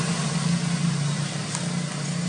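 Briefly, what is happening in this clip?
Steady low hum of an idling engine, with a few faint clicks.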